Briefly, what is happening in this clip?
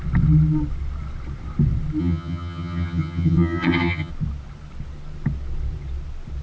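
A small sailboat under way: wind rumbling on the microphone and water rushing along the hull.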